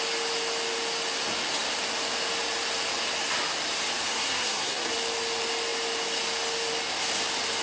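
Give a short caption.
Gas-fired stainless-steel steam cabinets running: a loud, steady rushing hiss with a constant mid-pitched hum through it.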